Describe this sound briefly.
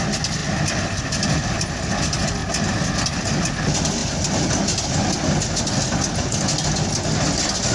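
Farm tractor engine running steadily while driving a small square baler that is taking in and packing rice straw.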